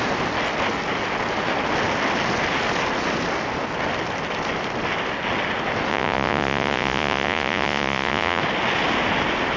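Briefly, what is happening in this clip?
Airflow buffeting the microphone of a camera carried on a paraglider in flight.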